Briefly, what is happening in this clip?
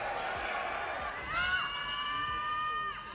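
Live basketball play in a large gym: a ball bouncing on the hardwood court and sneakers squeaking sharply several times, over the steady murmur of spectators' voices echoing in the hall.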